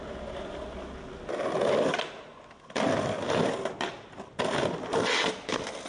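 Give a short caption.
Skateboard wheels rolling over brick paving and tarmac, the rolling swelling and fading, broken by several sharp clacks of the board popping and landing.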